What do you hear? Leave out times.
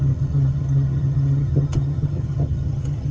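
Low, steady rumble of a Sounder commuter train's diesel locomotive, heard from inside a car.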